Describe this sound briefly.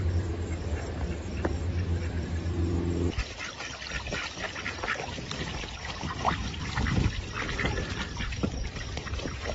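Ducks bathing in shallow tubs of water, splashing and flinging water about, with a few short quacks.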